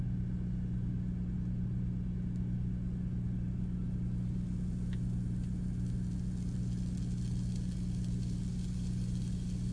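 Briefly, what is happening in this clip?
Steady low drone of the semi truck's idling diesel engine heard inside the cab.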